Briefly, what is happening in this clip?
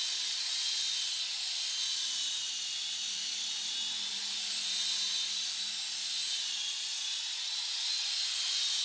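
Electric rotary polisher buffing dull car paint, its motor giving a high whine.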